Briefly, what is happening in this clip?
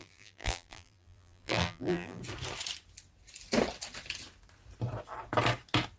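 Hands handling a rolled diamond painting canvas on a wooden desk.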